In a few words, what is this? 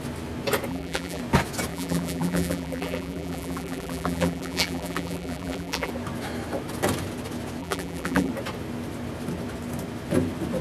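paintbrush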